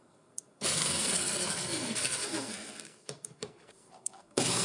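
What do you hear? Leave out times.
Workshop work noises: a knock.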